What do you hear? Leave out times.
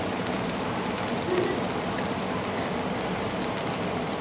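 Food sizzling on a hot griddle.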